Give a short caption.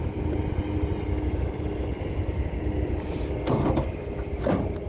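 Diesel engine and hydraulics of a Takeuchi TB290 amphibious excavator running steadily under load as it digs and tracks through wet turf, a low rumble with a steady hum.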